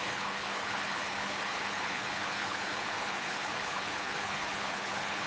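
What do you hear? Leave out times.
Cork sawing machine running steadily as it slices agglomerated cork blocks: a continuous low hum with a broad, even hiss over it.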